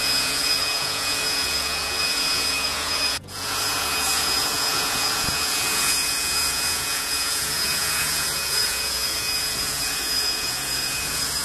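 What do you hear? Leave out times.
Handheld electric blower running steadily, a rushing air noise with a steady high motor whine, blowing water off washed air-conditioner parts to dry them.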